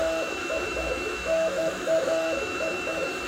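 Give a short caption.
Stepper motors of a Sapphire Plus CoreXY 3D printer singing as the print head moves at 130 mm/s, in short tones that jump in pitch with each move, over a steady high whine.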